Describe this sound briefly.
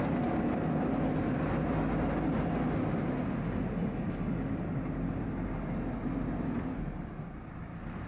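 JCB backhoe loader's diesel engine running as the machine drives and manoeuvres.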